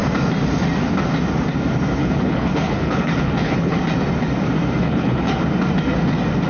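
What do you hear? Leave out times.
A train running on the track, a steady loud rumble.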